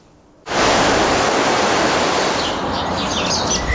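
Fast-flowing water rushing steadily around rocks, starting abruptly a little under a second in. Birds chirp over it in the last second or so.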